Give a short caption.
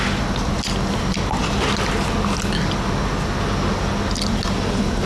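Someone eating close to the microphone.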